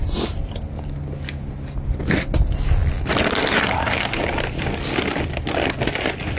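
Yellow plastic garbage bag rustling and crinkling as it is handled, loudest about three and a half seconds in, with a couple of sharp knocks before that.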